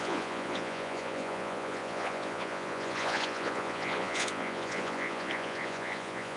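Steady wash of sea water at a harbour pier, with a bird giving a quick run of short repeated calls about four seconds in.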